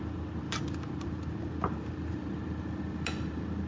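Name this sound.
spoon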